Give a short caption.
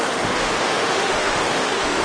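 Steady rushing of flowing river water, an even hiss with no distinct events.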